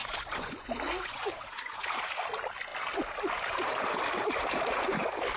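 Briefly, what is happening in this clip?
Hands sloshing and groping through a shallow muddy stream, with many small splashes of water.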